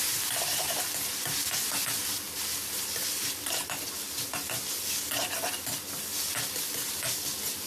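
Naem (fermented pork sausage) sizzling in a stainless-steel wok as it is stir-fried, with a metal spatula scraping and clinking against the pan at irregular moments over a steady sizzle.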